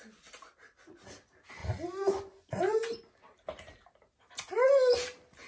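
Alaskan Malamute vocalising in about three short whining, howl-like calls that rise then fall in pitch, near two, three and five seconds in.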